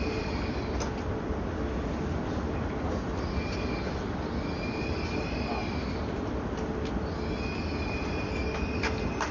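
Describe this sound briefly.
Running noise heard from inside a Hayabusa Shinkansen train moving slowly through a station: a steady low rumble.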